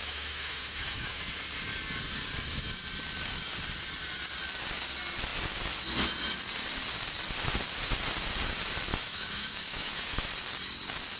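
Electric angle grinder working on a carved white stone elephant: a steady hiss with a faint high whine and a few light knocks.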